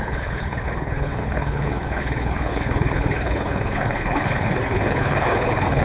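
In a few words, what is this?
vehicle engine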